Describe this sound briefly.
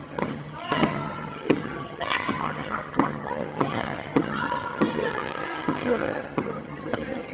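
Repeated, irregular thuds of fists punching a padded vinyl strike shield, over the chatter of children's voices.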